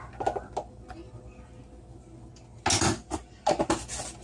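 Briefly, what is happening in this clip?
Kitchen handling noise from a spice jar and plastic measuring spoons.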